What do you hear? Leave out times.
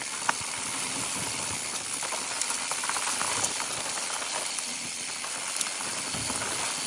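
Mountain bike with knobby tyres rolling down a dry, dusty dirt singletrack: a steady rushing noise of the tyres on loose dirt and gravel, with scattered sharp clicks and knocks from the bike and small stones.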